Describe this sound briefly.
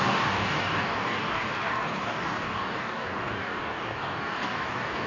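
Airbus A350-900's Rolls-Royce Trent XWB turbofans at low taxi thrust as the jet rolls and turns onto the runway.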